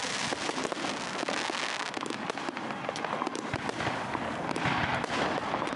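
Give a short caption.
Fireworks going off in a dense, continuous barrage: many overlapping bangs and crackles from aerial shells bursting, with no pause between them.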